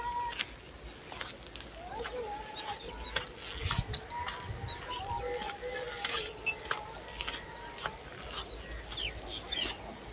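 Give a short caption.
Small birds chirping faintly in many short, quick calls over a faint, wavering tone held in long notes.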